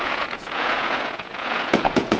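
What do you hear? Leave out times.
Aerial fireworks display by the Di Candia pyrotechnics firm: a rapid barrage of shell bursts and crackle.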